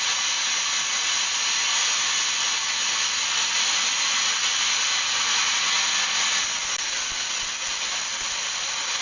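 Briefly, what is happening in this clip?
Sawmill band saw cutting through a teak log: a continuous hissing rush of the blade in the wood.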